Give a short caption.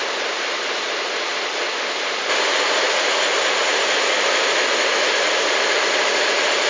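Diesel-hydraulic locomotive's V12 diesel engine idling steadily while the locomotive stands before departure.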